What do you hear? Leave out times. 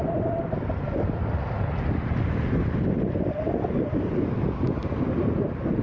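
Jet engines of a Boeing 787 airliner running on the runway: a loud, steady rumble with wavering whining tones, buffeted by gusts of wind on the microphone.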